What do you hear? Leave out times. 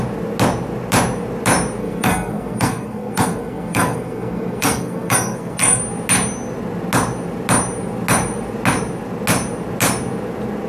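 Hand hammer striking a red-hot Damascus steel blade on the anvil, each blow with a short high ring.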